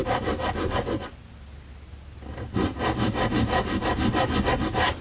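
Large triangle file cutting notches into soft brass, in two runs of quick back-and-forth strokes, about seven a second, with a pause of about a second and a half between the runs.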